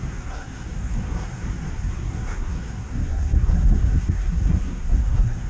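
Wind rumbling on the microphone, with geese honking faintly about once a second.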